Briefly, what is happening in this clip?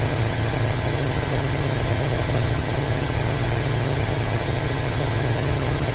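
Steady, unchanging electrical hum with hiss, made of many fixed tones.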